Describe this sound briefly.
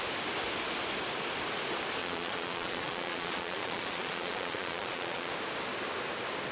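Mountain river rushing over boulders in small cascades: a steady rush of white water.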